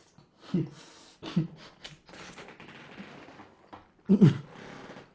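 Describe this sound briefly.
Noodles being slurped and chewed close to the microphone, broken by three short voiced hums.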